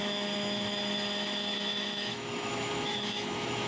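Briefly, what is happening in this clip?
Router table running a round-over bit, cutting a rounded edge along an oak board. A steady motor whine over cutting noise.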